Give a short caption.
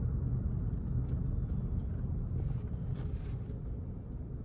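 Road noise heard from inside a moving car.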